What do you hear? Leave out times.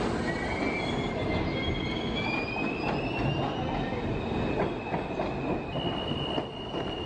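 R160A subway train pulling into the station and slowing along the platform.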